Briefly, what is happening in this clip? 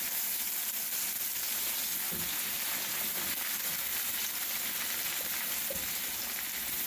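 Chicken pieces and crushed garlic sizzling steadily in a hot skillet, with occasional soft scrapes of a spatula stirring them in the pan.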